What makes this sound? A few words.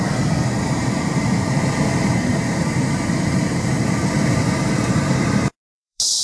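insects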